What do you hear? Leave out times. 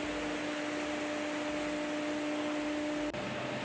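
Steady shipboard machinery and ventilation noise with a constant hum.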